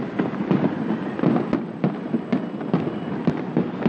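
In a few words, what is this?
fireworks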